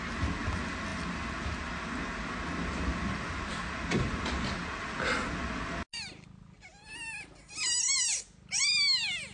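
A steady hiss with a few soft clicks while a kitten eats from a dish. Then a newborn kitten mews several times: high, thin calls that rise and fall in pitch, the two loudest about a second apart near the end.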